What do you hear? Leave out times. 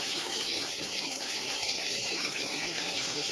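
Jet aircraft engines and rushing air heard from inside the aircraft: a steady, loud, even roar of noise.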